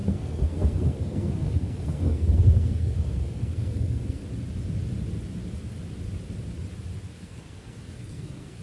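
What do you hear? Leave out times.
Rain falling steadily through a long roll of thunder.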